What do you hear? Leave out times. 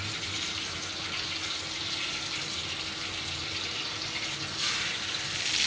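Chicken pieces sizzling as they fry skin side down in a very hot wok.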